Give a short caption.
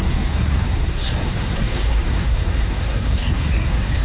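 Outdoor lawn ambience: a steady, evenly pulsing insect trill over a low rumble of traffic and wind, with a few short bird chirps.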